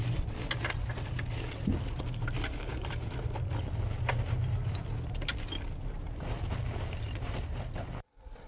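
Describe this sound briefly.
Lumps of charcoal clicking and knocking against each other as they are handled and arranged in a grill pot, with irregular clacks throughout over a steady low hum.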